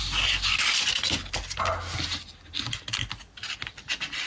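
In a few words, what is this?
scratching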